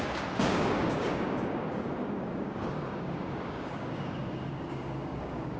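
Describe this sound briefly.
Vehicle convoy engines and tyres rumbling steadily, echoing in a concrete tunnel.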